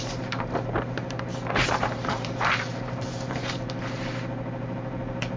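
Sheets of drawing paper being handled and slid across a tabletop, with a sharp click just after the start, scattered light taps, and two louder rustles in the middle.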